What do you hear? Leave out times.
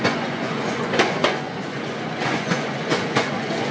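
Miniature park train running on its narrow-gauge track, heard from aboard: wheels clicking over the rail joints over a steady engine hum.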